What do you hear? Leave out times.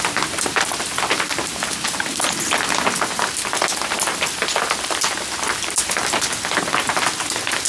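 Rain falling steadily, many separate drops pattering irregularly.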